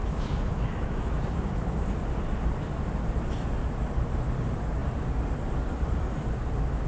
a late summer cricket in the backyard at midnight
Berlin, Germany, 4 September 2011